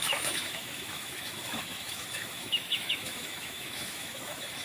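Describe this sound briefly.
Irregular splashes and sloshing of shallow muddy water as people grope by hand for fish, with short bird calls in the background.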